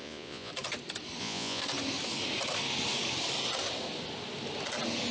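A person walking with a loaded tool belt: sharp clicks and knocks, about one a second and unevenly spaced, over a steady background hiss.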